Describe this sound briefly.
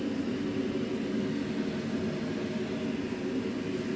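Steady droning hum with a faint hiss over it, even and unchanging, like a machine running.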